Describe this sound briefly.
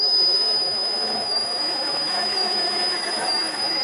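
18-volt DeWalt cordless drill powering a wooden-geared caddy. The trigger is blipped briefly a couple of times.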